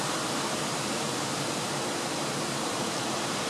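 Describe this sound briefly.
Siklawa waterfall in the Tatra mountains, water falling and cascading over rock in a steady, unbroken rush.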